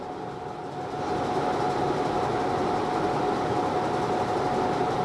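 Steady mechanical whooshing noise with a constant mid-pitched hum running through it. It grows a little louder about a second in and then holds even.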